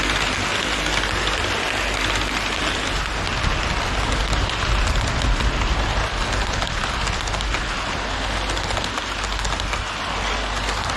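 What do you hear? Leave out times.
HO scale model train rolling along KATO Unitrack on an elevated viaduct: a steady, dense rattle of many fine clicks, like light rain, from the wheels on the rails and rail joints.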